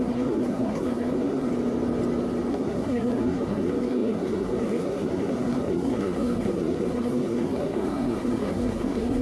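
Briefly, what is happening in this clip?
H160 oxyhydrogen brazing torch setup running steadily while a carbide tip is brazed: a constant hum with a liquid, bubbling sound, typical of the electrolysis gas generator and its water bubbler.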